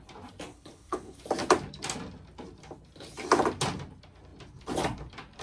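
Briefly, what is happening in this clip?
6 mm solar cables being dragged up through a roof mushroom vent.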